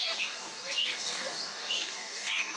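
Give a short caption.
Wild birds chirping.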